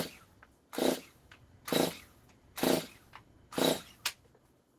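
Stihl chainsaw, which the owner believes is an MS 250, being pull-started: five quick yanks of the recoil starter rope, about one a second, each a short whirring rasp as the engine turns over without catching. It does not fire, and the owner suspects the ignition coil.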